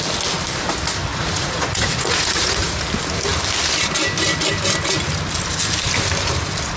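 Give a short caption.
Hand tool cutting branches off a freshly felled small tree.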